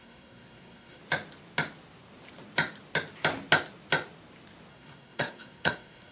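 About nine short, sharp clicks at irregular intervals, bunched in the middle of the stretch, over a faint steady room background.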